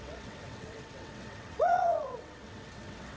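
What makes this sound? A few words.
human voice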